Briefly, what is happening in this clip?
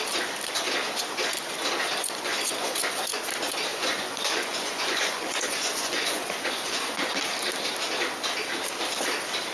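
Irregular small clicks and taps of tweezers, tiny screws and fingers handling a watch case and movement.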